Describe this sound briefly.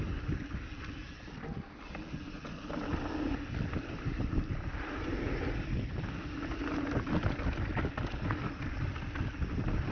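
Wind buffeting the microphone: a loud, rushing, ever-shifting rumble, heaviest in the low end.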